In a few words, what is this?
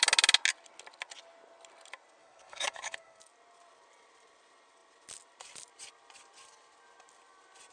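nailing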